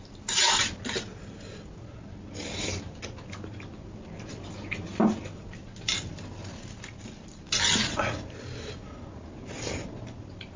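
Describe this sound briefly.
Metal spoon scraping and clinking against a stainless steel plate of scrambled egg while eating.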